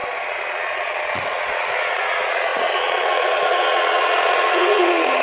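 Steady rushing noise, slowly growing louder, with a single click about a second in and a brief voice-like sound near the end.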